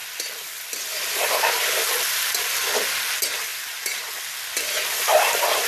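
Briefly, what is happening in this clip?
Duck meat sizzling in hot oil in a black iron kadai, just added and searing. A spatula stirs it, with frequent short scrapes and knocks against the pan.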